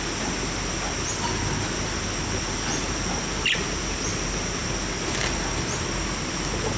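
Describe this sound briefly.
Budgerigars give a few short, scattered chirps over a steady high hiss.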